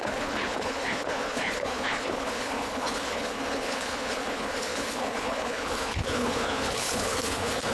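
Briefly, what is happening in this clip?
A honeybee colony buzzing steadily as the bees cluster and crawl at the entrance of a wooden hive box they have just been moved into from a log hive.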